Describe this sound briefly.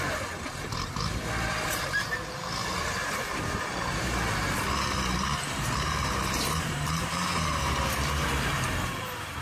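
Diesel engines of two Kubota tractors, an M7040 and an M8540, labouring under heavy load as their front blades push against a hard termite mound.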